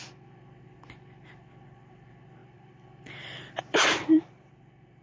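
A person sneezing: a hissing in-breath builds up, then one loud, sharp sneeze about three and a half seconds in. A short breath follows near the end.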